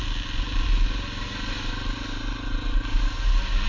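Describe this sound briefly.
Dirt bike engine running while riding a trail, its note rising and falling with the throttle.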